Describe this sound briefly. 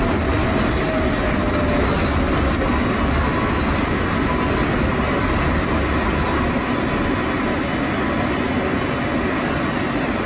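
Steady rumble and hum inside an R142A subway car.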